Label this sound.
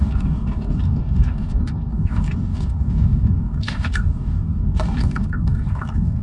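pouring water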